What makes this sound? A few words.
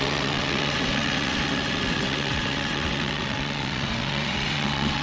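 ride-on mower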